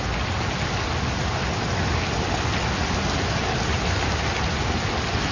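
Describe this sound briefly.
Steady rain falling on a street and parked cars, the quick wind-driven rain that comes ahead of an approaching hurricane.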